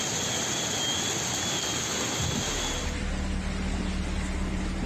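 Steady rush of floodwater and rain in a flooded street. About three seconds in it changes to a lower rumble with a steady hum, heard inside a bus whose floor is awash with floodwater.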